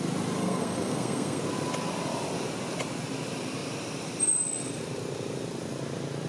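Steady outdoor background noise with a low rumble. Two short, thin high chirps sound, one about four and a half seconds in and one near the end.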